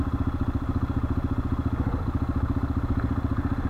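Dirt bike engine idling steadily, a fast even pulsing.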